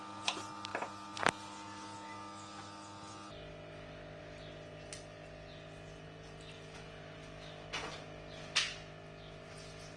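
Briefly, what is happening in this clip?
Steady electrical hum. Over it, a knife taps on a wooden chopping board a few times while cutting a lemon, and further in a hand squeezes lemon over a glass bowl of diced raw fish.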